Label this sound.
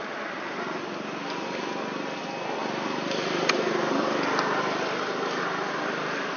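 ambient noise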